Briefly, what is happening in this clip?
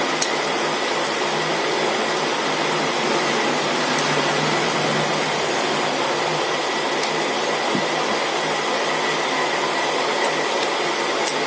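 Steady fan-like background hum and hiss at an even level, with a few faint clicks of small plastic phone parts being handled.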